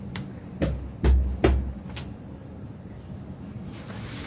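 Several dull thumps and clicks of handling on the tabletop, the two in the middle the loudest. Near the end comes a short brushing swish as a hand sweeps over the paper sheet.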